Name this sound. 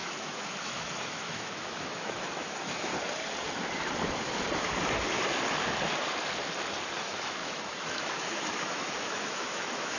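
waves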